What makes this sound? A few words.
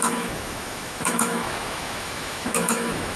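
computer mouse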